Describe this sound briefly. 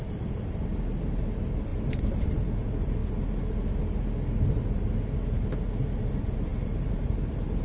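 Steady low engine and road rumble heard inside a truck cab on the move.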